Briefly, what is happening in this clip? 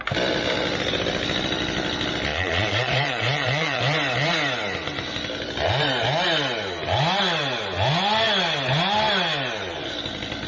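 Chainsaw with a freshly sharpened chain, revved up and down several times.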